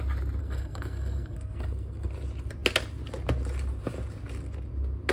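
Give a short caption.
Nespresso capsules dropping into a stainless-steel wire basket: scattered sharp clicks and clinks.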